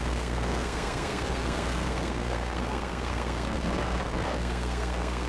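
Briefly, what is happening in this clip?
Loud, steady rushing noise with a low hum from the onboard FPV camera of a UMX Radian RC glider in powered flight: airflow and the electric motor and propeller.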